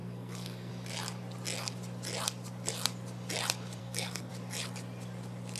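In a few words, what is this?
nail file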